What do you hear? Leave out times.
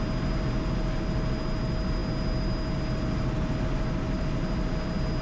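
Helicopter in flight heard from inside the cabin: a loud, unchanging rotor and engine noise with a steady whine running through it.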